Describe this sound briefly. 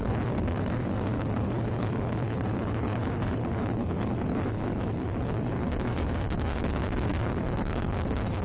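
Loud, steady rumbling noise of wind and vibration on the microphone of a camera riding on a mountain bike over a dirt road, with no distinct events standing out.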